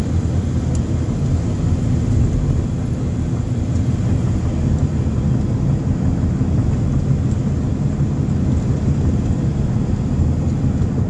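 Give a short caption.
Steady low rumble of a car's engine and tyres on the road, heard inside the cabin while driving at a steady pace.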